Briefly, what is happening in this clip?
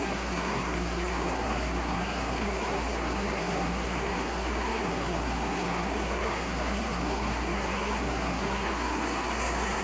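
Saltwater aquarium equipment running: a steady low hum with a rushing of circulating water.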